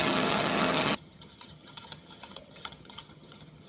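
A steady hum with a low tone cuts off suddenly about half a second in, followed by faint small clicks and ticks of a precision screwdriver turning a small screw into a 3D-printed plastic fuel-tank mount.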